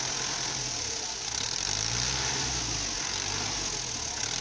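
FIAT 640 tractor's four-cylinder diesel engine running under load, the revs rising and falling about two seconds in, as the tractor tries to pull itself out of deep mud.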